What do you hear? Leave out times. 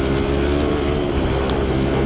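Kawasaki KLX110's small air-cooled four-stroke single-cylinder engine being ridden hard, heard from on the bike. It revs steadily, and its pitch climbs and drops again and again as the throttle is worked.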